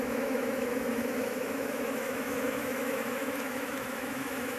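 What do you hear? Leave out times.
A mass of Asian honey bees (Apis cerana) buzzing steadily as a hand digs through their nest cluster: a dense, unbroken hum.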